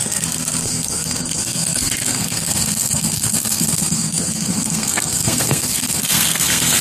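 Open fire burning with a steady crackle and a few sharp pops.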